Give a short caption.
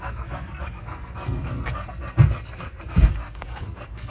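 A nursing pit bull mother panting steadily.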